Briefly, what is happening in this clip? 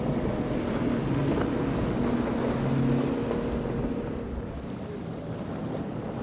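Powerboat engines droning past at speed, mixed with a steady wash of hull spray and waves.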